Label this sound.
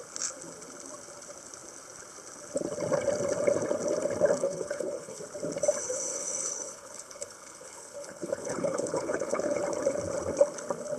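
scuba regulator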